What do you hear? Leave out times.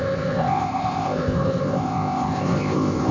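A two-tone warning alarm sounds a steady, even hi-lo pattern, like a railway crossing signal.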